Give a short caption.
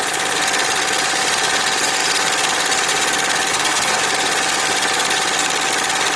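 Film projector running, a steady mechanical whir with a constant tone and no change.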